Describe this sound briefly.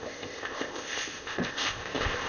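Several knocks and thumps.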